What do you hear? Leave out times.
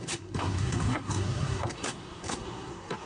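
Pneumatic framing nailer firing nails into wooden studs: about eight sharp, irregularly spaced shots.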